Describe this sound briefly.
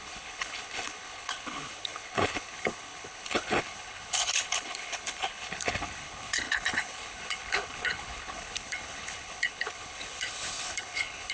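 Scattered clicks and clinks of metal chopsticks and dish handling against a plastic lunch container, some in quick little clusters.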